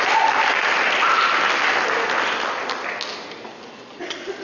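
Audience applauding, with a few shouts and whoops over the clapping, the applause dying away over about four seconds.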